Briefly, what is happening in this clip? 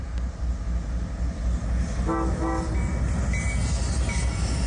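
CSX freight train with several diesel locomotives approaching and passing close by, its engines and wheels rumbling louder as it nears.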